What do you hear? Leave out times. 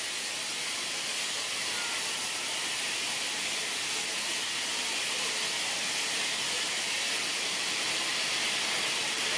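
Bulleid Battle of Britain class steam locomotive hissing steadily with escaping steam as it and its coaches move slowly past.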